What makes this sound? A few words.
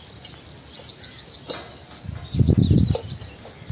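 frying fish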